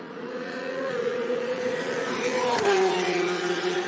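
Racing motorcycle engine running at a steady, slowly rising pitch that grows louder, then drops sharply in pitch about three seconds in.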